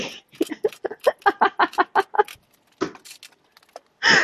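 A person laughing at a joke: a breathy snort, then a run of short, quick 'ha' bursts, about five or six a second, that fade out, and a short breath near the end.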